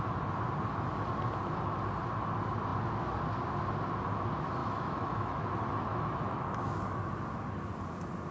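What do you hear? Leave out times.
Automatic tunnel car wash running: a steady noise of spinning cloth brushes and water spray, heard through the viewing-window glass.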